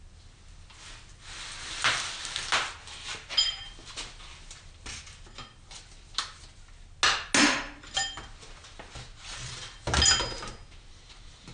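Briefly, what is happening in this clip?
A hammer tapping the cast rear cover of a car's rear differential to break its sealant loose.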